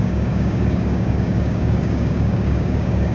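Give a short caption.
Steady drone of a passenger riverboat's engine while the boat is under way, an even hum over a low rumble.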